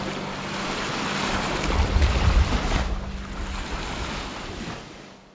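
Waves and wind on a shore: a steady rushing noise with a stronger surge about one and a half to two and a half seconds in, fading away over the last second or so.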